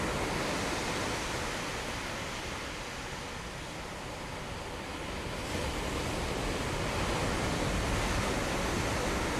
Sidi Ifni, Hotel Ait Baamrane, Ocean
Africa, Morocco, ocean